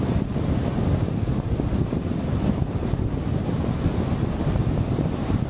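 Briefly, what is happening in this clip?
Steady wind and road noise of a car driving at speed, with wind buffeting the microphone as a constant low rumble.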